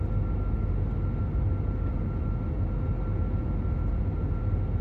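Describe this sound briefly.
Cabin noise inside an Airbus A321neo airliner in flight, seated over the wing: the steady deep rumble of its Pratt & Whitney PW1100G geared turbofan engines and the airflow over the fuselage, with a faint even whine held at a constant pitch.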